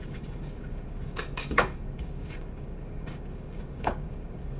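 Trading cards being handled: a few faint, soft clicks and slides, with a steady low room hum underneath.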